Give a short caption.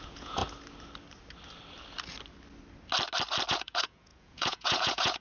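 Airsoft rifle, a Tokyo Marui HK416, firing two quick strings of about six shots each.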